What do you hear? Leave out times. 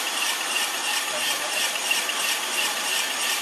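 Snack food processing machinery running steadily: a dense mechanical rattle with a faint regular pulse, as dry extruded snack pieces are moved along.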